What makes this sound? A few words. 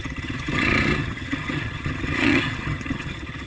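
motorcycle engine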